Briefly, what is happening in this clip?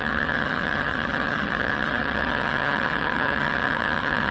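Sapporo Municipal Subway Tozai Line 8000-series rubber-tyred train running through a tunnel, heard from inside the rear cab.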